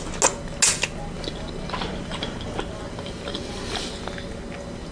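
Mouth sounds of someone eating neckbone meat: a few sharp, wet smacks and clicks in the first second, then softer chewing.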